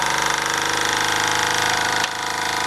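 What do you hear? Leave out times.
Mamod SE3 twin-cylinder toy steam engine running under steam with its throttle partly opened.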